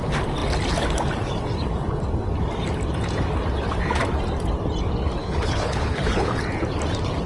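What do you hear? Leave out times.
Steady wash of sea water lapping at the shore.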